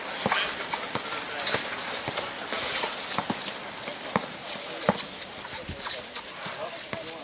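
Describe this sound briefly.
Sounds of a streetball game: a basketball bouncing at irregular intervals on the court and players' shoes, with players and onlookers talking and calling out throughout.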